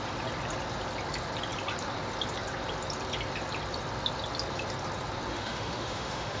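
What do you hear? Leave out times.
Steady trickle of water with scattered small drips and a faint steady hum, typical of aquarium filters and aeration running.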